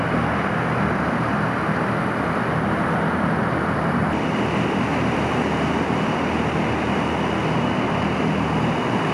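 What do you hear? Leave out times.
Tu-95MS bomber's turboprop engines with contra-rotating propellers running on the ground: a loud, steady drone with a low propeller hum.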